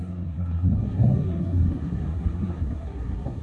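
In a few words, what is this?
car engine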